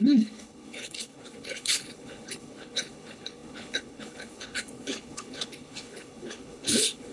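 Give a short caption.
Close-miked chewing of fried rice vermicelli wrapped in raw lettuce, with many short wet mouth clicks and lip smacks throughout.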